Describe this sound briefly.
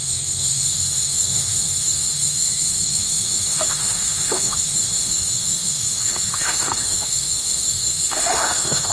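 Dense night chorus of crickets, a steady high-pitched trill.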